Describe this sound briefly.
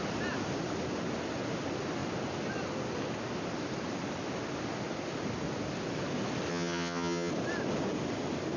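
Sea surf breaking and washing up a beach in a steady rush of noise.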